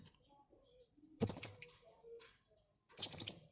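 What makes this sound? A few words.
lovebird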